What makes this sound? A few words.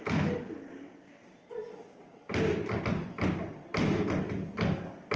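footsteps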